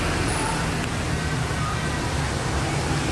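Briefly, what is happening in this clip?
Steady outdoor background rumble and hiss, like distant traffic, with a few faint short high tones scattered through it.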